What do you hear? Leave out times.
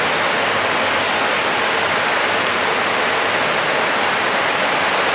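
Steady, even rush of a nearby waterfall.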